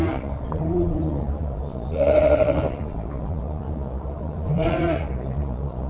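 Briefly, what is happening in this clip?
Zwartbles sheep bleating: five separate calls.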